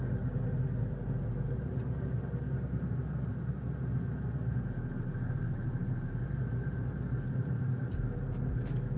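Pellet grill's combustion fan running with a steady mechanical hum, and a few light clicks near the end.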